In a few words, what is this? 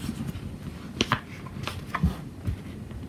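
book pages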